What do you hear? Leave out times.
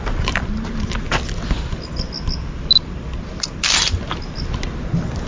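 Insect chirping in short trains of quick pulses, several times, over a low steady outdoor rumble with scattered faint clicks.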